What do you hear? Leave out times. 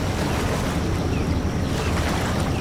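Small waves lapping on a sandy beach.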